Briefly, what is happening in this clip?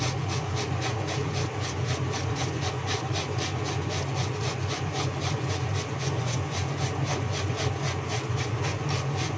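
A small Japanese cucumber being grated on a stainless steel box grater.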